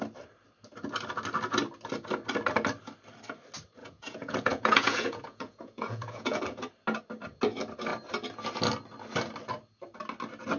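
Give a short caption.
A long flat screwdriver scraping and prying under the edge of an old Siemens crank telephone's case to separate it from the base. It comes in irregular bouts of scraping and rubbing, with sharp metal clicks and short pauses.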